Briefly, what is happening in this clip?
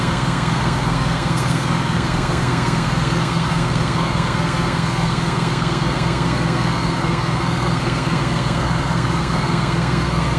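Fire engines' diesel engines running steadily.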